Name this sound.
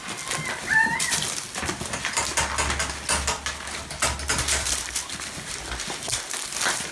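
puppy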